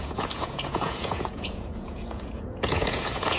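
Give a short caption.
A person biting and chewing chunks of eating starch.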